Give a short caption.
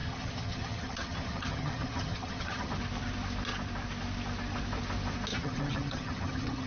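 Wooden spoon knocking against an aluminium wok while grated cassava is stirred into a wet mixture: about nine sharp, irregular taps over a steady low hum.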